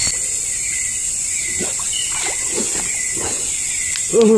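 Steady high-pitched chirring of night insects, with faint scattered rustling or sloshing. Near the end comes a click and then a brief, loud vocal sound that falls in pitch.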